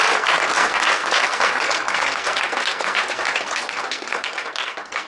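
Audience applauding, many hands clapping, loud at first and gradually dying away.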